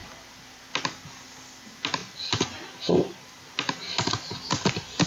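Computer keyboard keystrokes: scattered single key clacks, a second or so apart at first and coming quicker in the last two seconds.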